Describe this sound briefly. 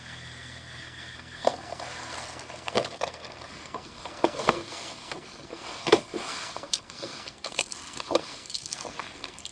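Irregular clicks, knocks and rattles of fishing gear being handled aboard a small boat, over a steady background hiss.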